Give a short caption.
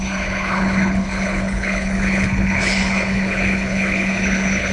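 Steady electrical hum from a desktop 5-axis CNC milling machine and its control equipment.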